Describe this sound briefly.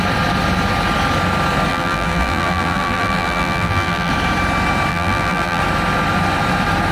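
Wheat thresher running off the PTO shaft of a Fiat 480 tractor, its three-cylinder diesel engine under load. The machine makes a steady heavy rumble with a high mechanical whine, and the whine sags slightly in pitch a few times as bundles of wheat are fed into the drum.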